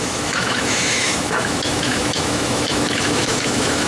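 Hands picking up and handling a small LEGO model built around the EV3 infrared remote: faint, scattered plastic clicks, with a brief rustle about a second in.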